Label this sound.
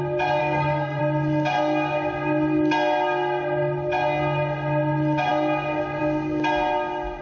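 church bell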